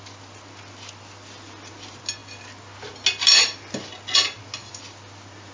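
Flat metal kebab skewers clattering against a ceramic plate as they are set down: one loud clank about three and a half seconds in and a smaller one about a second later, with faint handling clicks before.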